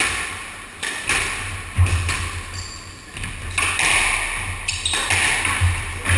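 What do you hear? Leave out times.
Squash rally: the ball cracking off the rackets and walls and bouncing on the court, in sharp irregular hits, with the players' footfalls thudding on the wooden floor.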